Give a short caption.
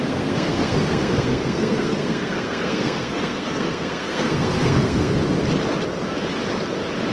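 Sea waves washing on the shore in a steady, surging wash, with wind gusting on the microphone.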